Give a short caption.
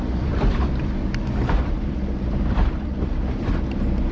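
Motorboat engine running at speed across choppy water.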